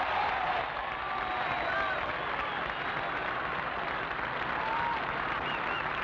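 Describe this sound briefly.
A large golf gallery erupts in a sudden roar of cheering and applause as a birdie putt drops on the final green.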